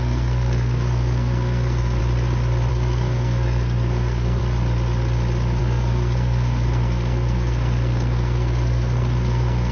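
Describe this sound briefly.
Boat motor running at a steady speed, an even hum that does not change.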